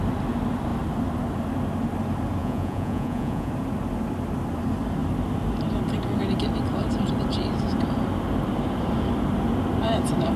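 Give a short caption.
Steady road and engine noise of a car at motorway speed, heard from inside the cabin.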